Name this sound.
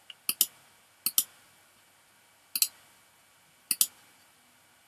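computer mouse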